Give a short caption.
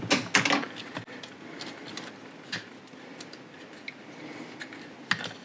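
Small plastic parts of a server RAID battery pack clicking and rattling in the hands as its little circuit board and plastic case are handled.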